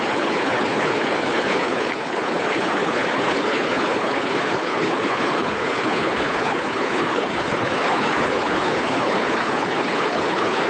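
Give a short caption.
Shallow, fast-flowing river rushing over rocks in white-water riffles: a steady, loud rush of water.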